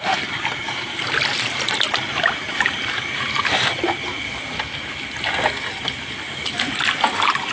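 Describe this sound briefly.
Wet gill net full of sardines being hauled hand over hand over a boat's gunwale, water splashing and dripping off the mesh into the boat and the sea, with many small sharp splashes and knocks.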